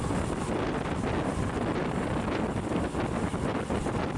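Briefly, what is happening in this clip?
Steady wind noise on the microphone of a camera on a moving road bike riding in a group.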